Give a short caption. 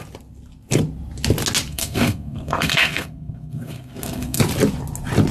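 Hands squeezing, stretching and pressing a large lump of thick, glossy slime: irregular sharp, sticky pops and crackles, some coming in quick clusters, with short pauses between handfuls.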